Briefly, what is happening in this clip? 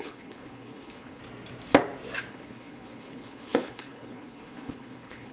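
Kitchen knife thinly slicing a white onion into rings on a plastic cutting mat.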